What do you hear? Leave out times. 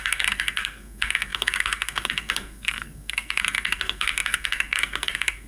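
Fast typing on a MonsGeek M1 mechanical keyboard with stock Moyu Hades switches, a polycarbonate plate, foam damping and dye-sub PBT keycaps.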